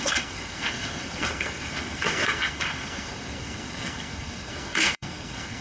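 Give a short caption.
Scattered crinkles and clicks of plastic being handled while tomato seedlings are planted.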